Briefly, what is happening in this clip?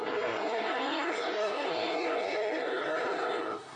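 Norfolk Southern freight locomotive horn sounding a long blast, a short blast and a final long blast.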